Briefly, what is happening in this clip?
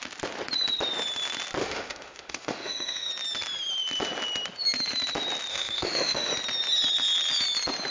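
Fireworks firing in quick succession.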